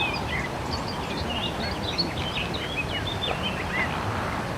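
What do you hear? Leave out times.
A flock of water birds calling: a dense, steady chatter of many short overlapping calls.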